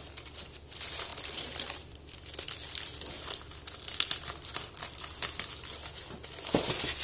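Crinkling and rustling of a roll of ready-made phyllo pastry sheets being unrolled by hand, with scattered sharp crackles.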